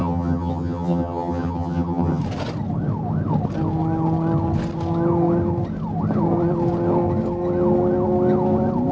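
Police siren on a rapid yelp, sweeping up and down about three times a second, from a patrol car in pursuit at over 80 mph. Underneath it runs a steady drone of engine and road noise.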